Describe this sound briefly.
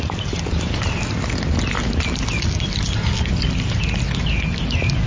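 Cats chewing and lapping raw chicken off a steel plate, small wet clicks coming steadily, while birds chirp over and over in the background.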